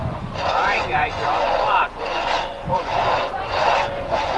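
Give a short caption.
Two-man crosscut saw being pulled back and forth through a log, rasping in a steady rhythm of strokes, with children's voices calling over it.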